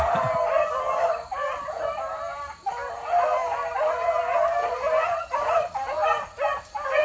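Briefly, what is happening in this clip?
A pack of beagles baying in full cry on a rabbit, several voices overlapping with no break.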